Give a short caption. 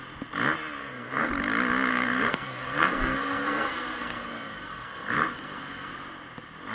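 Motocross bike's engine revving hard in bursts and dropping back between them, its pitch rising with each burst of throttle. Knocks and clatter come from the bike over the rough track.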